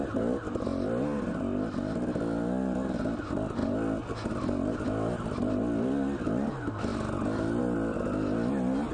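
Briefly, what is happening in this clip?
Husqvarna TE 250 two-stroke dirt bike engine being ridden through technical single track.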